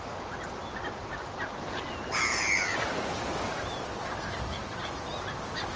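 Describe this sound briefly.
Steady wash of ocean waves with a bird calling several times over it in short honking calls.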